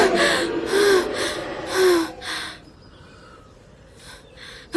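A woman gasping for breath in short, quick gasps that fade out about halfway through. After a pause, she gives a louder, brief strained cry near the end.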